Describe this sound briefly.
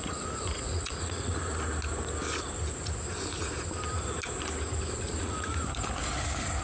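Steady high-pitched insect chirring in the background, with a few sharp clicks scattered through it and some faint short chirps.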